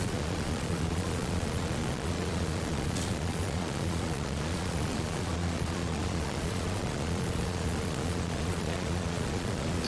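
Steady hiss of room tone and recording noise from the lecture-hall microphones, with a faint steady hum and two brief faint ticks.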